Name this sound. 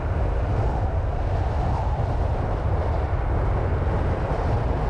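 car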